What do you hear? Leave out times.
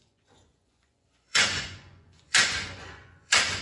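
Hammer blows on a long steel bar driven against the seized lower ball joint of a 1970 Chevy C10's front suspension, beating it to break it free of the spindle.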